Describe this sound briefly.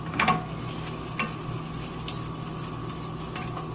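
Ground turkey and salsa frying in a skillet: a steady sizzle, with a few sharp clicks.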